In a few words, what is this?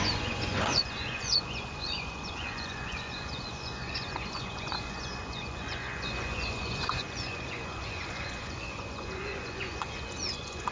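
songbird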